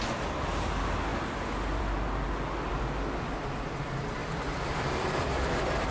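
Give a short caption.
Rush-hour city street traffic: cars and heavier vehicles passing and pulling away, with a low engine rumble and engine notes rising as they accelerate.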